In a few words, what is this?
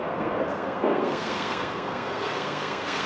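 sheet rustling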